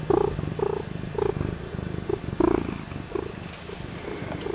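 Domestic tabby cat purring right up against the microphone, a steady rumble that swells and fades about twice a second.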